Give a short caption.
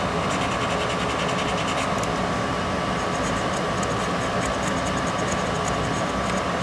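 A small scrubbing brush tool scratching rapidly along the painted edge of a plastic model railcar, rubbing the paint down toward bare plastic.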